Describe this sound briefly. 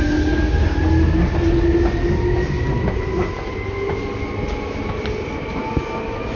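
Seibu 2000 series electric train under way, its traction motor whine rising steadily in pitch as the train gathers speed, over a low rumble of wheels on the rails.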